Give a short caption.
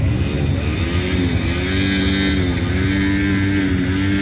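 An engine running.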